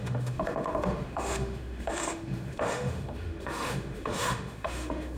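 Food being worked by hand on a kitchen counter: a run of irregular scraping strokes, roughly one every half second to second.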